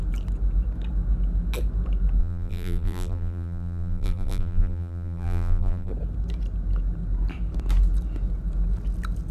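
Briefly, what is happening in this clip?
Close-miked chewing and wet mouth clicks of someone eating rice and beef adobo in coconut sauce by hand, with frequent short smacks. A steady low hum runs underneath.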